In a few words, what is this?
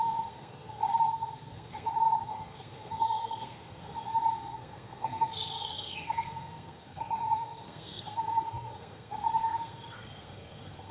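bird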